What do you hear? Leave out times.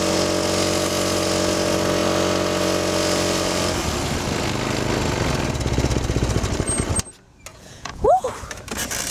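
Small single-cylinder lawn mower engine driving a go-kart, running steadily under wind and road rumble.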